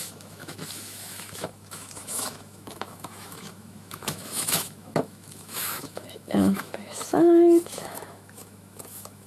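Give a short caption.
Paper and card being handled: irregular rustling, crinkling and light taps as hands press and smooth glued paper down onto a board.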